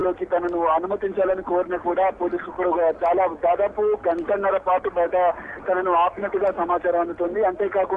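A man speaking continuously over a telephone line, his voice thin and phone-quality.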